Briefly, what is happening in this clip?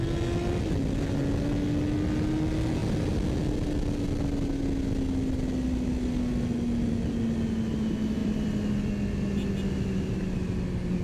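Motorcycle engine under way, with wind noise.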